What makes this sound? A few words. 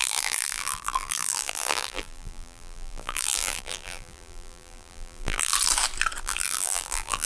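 chewing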